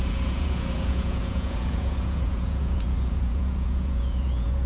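Boat engine running steadily with a low, even hum as the river boat cruises along. A few faint high chirps sound near the end.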